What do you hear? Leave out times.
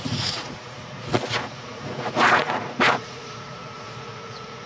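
Scattered sharp knocks and clatter in a reverberant church.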